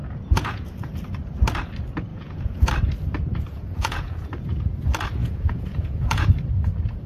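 Yamaha TT-R125's four-stroke single being kickstarted with the choke on: about eight kicks roughly a second apart, each a sharp clack of the kick lever and the engine turning over without catching.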